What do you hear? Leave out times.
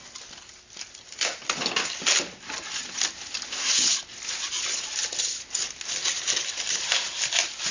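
Box cutter blade sawing through a sheet of expanded polystyrene foam, a continuous run of irregular scratchy, squeaky, crunching strokes.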